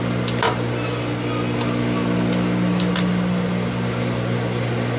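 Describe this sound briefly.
Industrial sewing machine's motor humming steadily while switched on.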